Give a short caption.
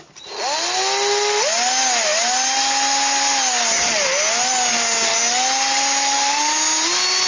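Cordless drill/driver boring a small hole into a hard plastic post, its motor whine wavering in pitch as the bit bites.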